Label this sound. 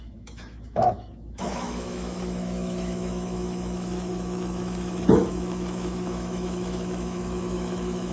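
espresso machine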